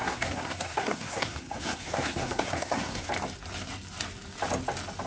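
Red silicone spatula stirring and scraping a thick masala with green peas around a non-stick kadhai in short, irregular strokes, as the peas are sautéed in the masala.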